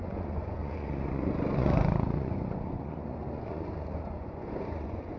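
Bajaj Pulsar 220F motorcycle being ridden at low speed and slowing, its single-cylinder engine running under a steady rumble of wind on the microphone. The sound swells louder briefly about one and a half seconds in.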